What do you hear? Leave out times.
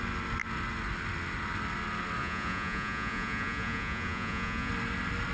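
Ski-Doo snowmobile engine running steadily under way, its pitch rising and falling gently with the throttle, with scattered sharp clicks.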